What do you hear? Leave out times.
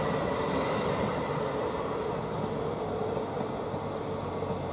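Rotterdam RET metro train pulling out and passing close by.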